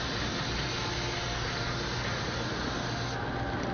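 Air-powered gravity-feed paint spray gun hissing steadily as it sprays paint, over a steady low hum. The hiss cuts out briefly near the end as the trigger is let off, then starts again.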